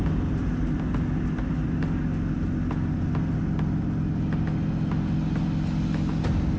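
Yak-52's nine-cylinder radial engine and propeller drone steadily, heard from inside the cockpit.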